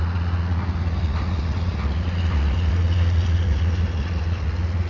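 Double-stack container well cars of a freight train rolling past slowly, a steady low rumble of steel wheels on the rails.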